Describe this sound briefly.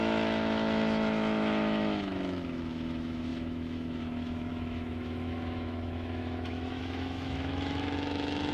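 Saito FG-60R3 60cc three-cylinder gas radial engine of a large RC P-47 model running.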